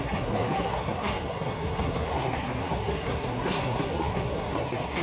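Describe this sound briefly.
Freight train wagons rolling past at a level crossing: a steady rumble and rail hiss, with irregular wheel clicks over the rail joints.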